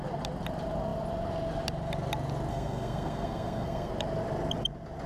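Go-kart engines running as the karts race round the track, a steady whine over a low rumble, with a brief drop in level near the end.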